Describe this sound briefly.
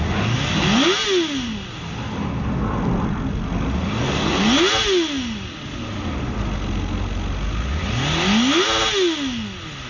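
2009 Honda CBR1000RR's inline-four engine idling steadily.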